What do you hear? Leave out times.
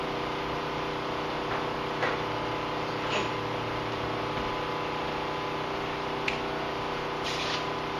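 Hand tools and parts clicking and knocking against a snowmobile's metal frame and plastic panels during disassembly: a run of light clicks.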